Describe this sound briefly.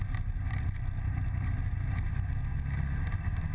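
ATV engine running under way on a dirt track, its pitch rising and falling with the throttle.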